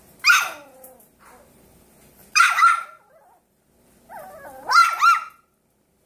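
Seven-week-old Yorkshire terrier puppy barking in high yaps, in three bouts. The first comes about half a second in and trails off downward like a whine, the second is a quick double yap about two and a half seconds in, and a cluster of yaps comes near the end.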